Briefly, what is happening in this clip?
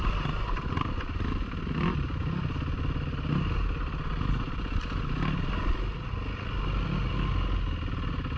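Single-cylinder four-stroke Yamaha WR dirt bike running on a rough trail, its engine note rising and falling with the throttle. A few sharp knocks and clatter from the bike over rough ground.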